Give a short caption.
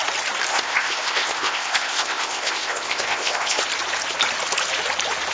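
Reef aquarium water trickling steadily.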